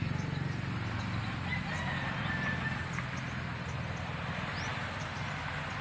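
A steady low rumble runs underneath, with a rooster crowing faintly for about a second and a half, starting about one and a half seconds in, and a few small bird chirps.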